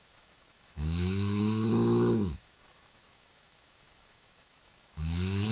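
A person snoring: one long snore starting about half a second in and lasting about a second and a half, dropping in pitch as it ends, then another snore beginning near the end.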